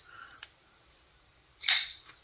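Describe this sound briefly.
Twosun TS351 folding knife's blade being worked open and shut.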